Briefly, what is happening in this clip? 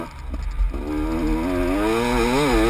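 Off-road dirt bike engine, heard from the rider's seat, revving hard in two long pulls with its pitch climbing and wavering as it goes through the gears. The engine drops back off the throttle between the pulls.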